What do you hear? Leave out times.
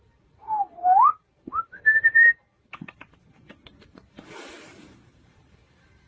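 Puppy whining in thin, whistle-like tones.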